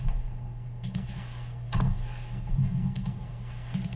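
Computer keyboard keystrokes and mouse clicks while a spreadsheet formula is entered: about five separate clicks over a low, steady hum.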